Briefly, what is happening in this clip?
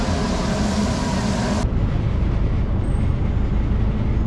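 Street ambience with vehicle engines running and traffic noise, changing abruptly several times.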